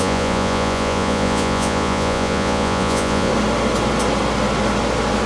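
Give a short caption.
Steady mechanical room hum with a low drone, like a running fan, and a few faint, sharp high ticks scattered through it.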